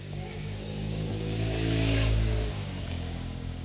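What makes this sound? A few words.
vehicle engine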